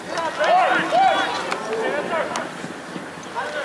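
Shouts called out across an outdoor soccer pitch during play, loudest in the first second and a half, with a few short sharp knocks scattered among them.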